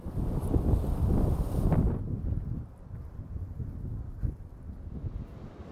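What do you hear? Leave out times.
Strong wind buffeting the microphone.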